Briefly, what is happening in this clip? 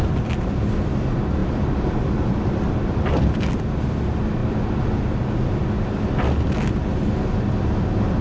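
Steady road noise inside a moving car at speed.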